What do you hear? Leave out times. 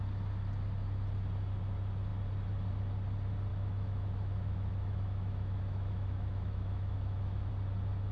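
Diesel engine of a 2007 Sterling L7500 Vac-Con vacuum truck running steadily as a deep, even drone.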